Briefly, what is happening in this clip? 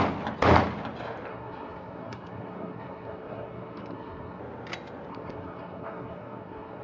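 12-gauge over-under shotguns firing at skeet doubles: three pairs of loud shots.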